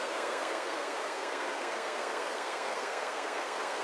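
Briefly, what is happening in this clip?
Ocean surf breaking on the shore, heard as a steady, even rush of noise.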